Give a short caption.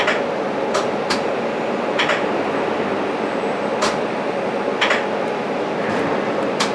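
Inside a TTC streetcar: a steady running hum with about a dozen irregular sharp clicks and ticks, several of them in quick pairs.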